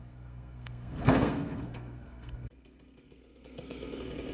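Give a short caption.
Two-stroke chainsaw running.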